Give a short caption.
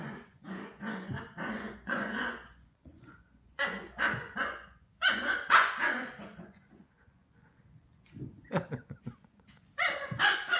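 Small dogs barking and growling during a play fight: quick runs of short barks.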